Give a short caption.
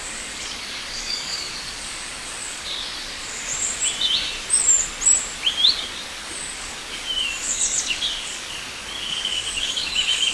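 Many small birds chirping and trilling, with short high calls following one another irregularly over a faint steady hiss.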